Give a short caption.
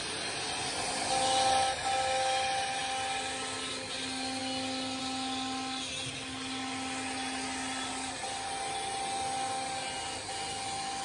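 Chencan M1325 CNC router's spindle running while its bit routes straight grooves into a wooden sheet: a steady cutting noise.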